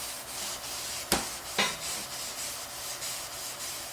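Melamine foam eraser (Magic Eraser) scrubbing back and forth over the beige plastic case of a Macintosh IIsi: a faint, rhythmic hiss of quick rubbing strokes. Two sharp clicks about half a second apart, a little over a second in, are the loudest sounds.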